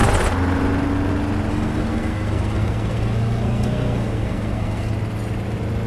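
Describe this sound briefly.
Vehicle noise from city traffic: a low rumble.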